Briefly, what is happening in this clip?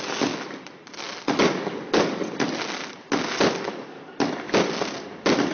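Fireworks display.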